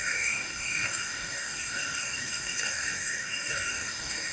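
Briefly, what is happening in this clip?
Chorus of insects trilling in steady layered tones.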